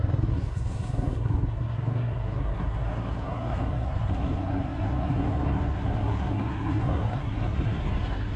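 A motor vehicle engine running loud and steady at an even speed, with a faint whine gliding slowly in pitch above it. It cuts in and out abruptly.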